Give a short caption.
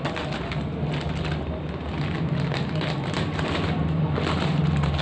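Plastic courier mailer bag being cut open with scissors and pulled apart by hand.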